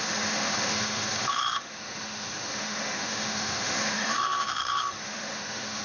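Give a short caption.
WEN 1x30 belt and disc sander running, its sanding disc grinding the steel tip of a pocketknife's screwdriver blade square. A steady motor hum and grinding noise, with three short higher-pitched bursts.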